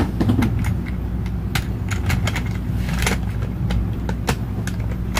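Hard plastic robot-kit parts clicking and knocking irregularly as they are handled and fitted together, a large yellow plastic gear ring being set onto the robot's plastic body.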